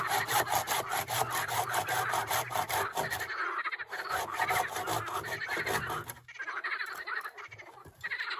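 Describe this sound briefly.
Frogs croaking in a continuous chorus.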